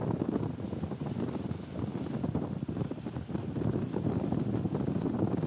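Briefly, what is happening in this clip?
Wind buffeting the microphone on a motorboat under way, with the boat's engine and water running past the hull underneath.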